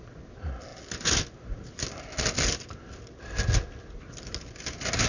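Thin Bible pages being turned by hand, a few brief, faint paper rustles about a second apart as the pages are flipped to find a passage.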